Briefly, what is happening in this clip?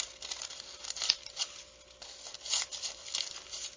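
Fringe scissors snipping through brown paper-bag paper, with the paper crinkling as it is handled: an irregular string of short, crisp snips and rustles.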